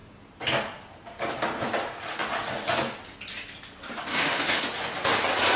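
Rustling and crinkling of a plastic packet being handled, in repeated short noisy bursts that begin about half a second in and grow louder toward the end.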